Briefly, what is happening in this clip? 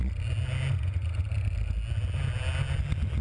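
Two-stroke racing kart engine heard onboard, revving up and falling back again and again as the kart accelerates and slows through corners.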